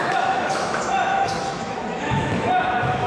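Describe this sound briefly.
Basketballs bouncing on a hardwood gym floor during a youth game, mixed with kids' voices calling out, all echoing in a large gymnasium.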